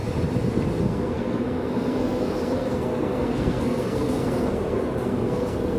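DEVE hydraulic elevator in travel: a steady machine hum with a held pitched tone over a low rumble.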